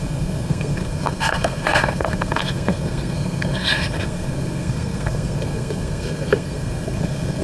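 Light scratching and a quick cluster of clicks from loose bark-chip substrate being disturbed, about one and a half to two and a half seconds in, then a brief rustle and a single click later, over a steady low hum.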